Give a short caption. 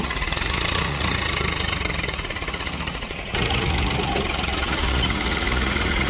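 Mahindra Yuvo 415 DI tractor's diesel engine running steadily, its speed shifting now and then, as the tractor works to pull a loaded trailer stuck in mud.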